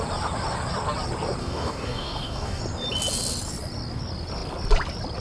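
Marsh ambience: insects chirping in an even, pulsing rhythm, with a few short bird chirps. A single sharp knock comes near the end.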